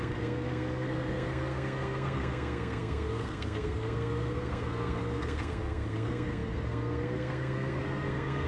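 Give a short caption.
Snowmobile engine running steadily while being ridden along a trail, its pitch rising and falling slightly with the throttle.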